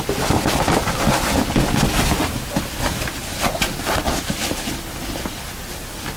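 Denim bag being handled and turned right side out: soft fabric rustling with light taps and brushes, dying away after about four seconds.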